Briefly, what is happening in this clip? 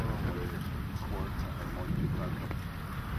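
Wind buffeting the camera microphone in open country under a thunderstorm.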